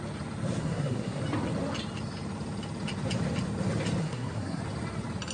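An engine running steadily close by, a constant low rumble, with a few light metallic clinks as steel clutch parts and a spanner are handled.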